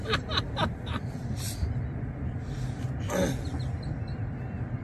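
Wind buffeting the microphone, a steady low rumble. A run of quick clicks comes in the first second, and a brief vocal sound falling in pitch comes about three seconds in.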